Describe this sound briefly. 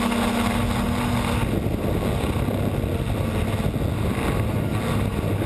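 Motor and propeller of a small camera-carrying remote-controlled aircraft, heard close on board with wind noise, running loud and steady. Its hum shifts up and down in pitch several times.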